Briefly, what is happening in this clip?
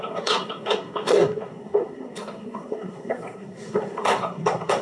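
Hand screwdriver driving short screws into the plastic housing of a camera bird feeder: a run of small, irregular clicks and creaks.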